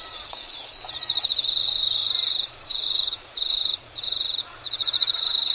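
Insects trilling: a high, shrill buzz, steady at first, that from about a second in breaks into repeated pulsing bouts with short gaps between them.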